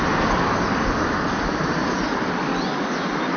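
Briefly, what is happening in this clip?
Road traffic passing close by: a steady wash of tyre and engine noise that eases off.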